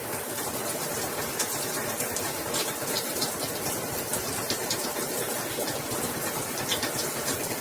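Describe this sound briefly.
Water from a ReFa Fine Bubble S shower head spraying steadily onto a hand and the tiled wall: a continuous hiss of spray with many small splash ticks.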